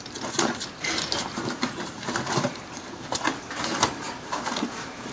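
Guinea pigs biting and crunching Pink Lady apple: irregular crisp crunches and chewing clicks.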